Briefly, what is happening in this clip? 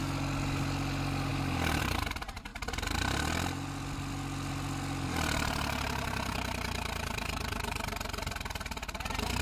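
Diesel tractor engines working hard as cage-wheeled tractors churn through deep, flooded paddy mud. The engine sound changes abruptly several times where clips are cut together.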